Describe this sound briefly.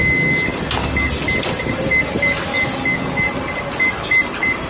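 Minivan's power sliding door closing: its warning beeper gives one long beep.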